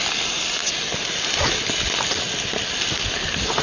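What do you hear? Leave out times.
Trout frying in a pan, sizzling loudly at close range.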